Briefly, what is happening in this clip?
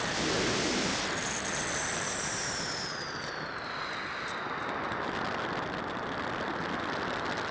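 Onboard sound from an electric Multiplex Panda Sport RC plane in flight.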